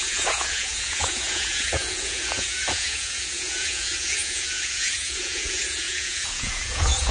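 Steady high-pitched hiss of a summer insect chorus in dense woodland, with a few light ticks and a low bump near the end.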